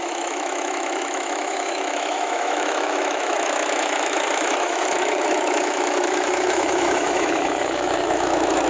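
Mahindra tractor's diesel engine running while the tractor works through deep paddy-field mud, growing steadily louder.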